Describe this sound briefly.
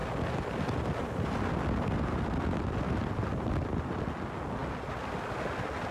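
Heavy wind buffeting the microphone of a motorcycle riding at about 100–110 km/h, with the engine and tyre noise underneath. The rush is steady and even, with no breaks.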